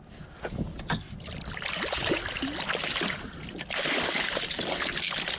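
A hooked fish thrashing and splashing at the surface right beside a kayak hull. Irregular splashes from about half a second in, loudest from about three and a half seconds in.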